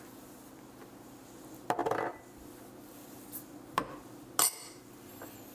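Small glass prep bowls knocking and clinking against the mixing bowl and each other as ingredients are scraped out with a silicone spatula: a few separate knocks, the loudest about one and a half seconds in, and a sharp clink with a brief ring a little past the middle, over a steady low hum.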